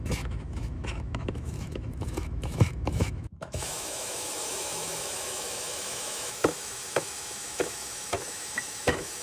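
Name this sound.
brush scrubbing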